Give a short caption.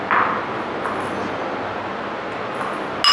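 Metal spatula clinking against a porcelain dish while scooping soil.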